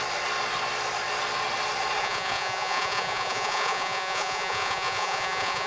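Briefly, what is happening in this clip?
Sherline milling machine running steadily.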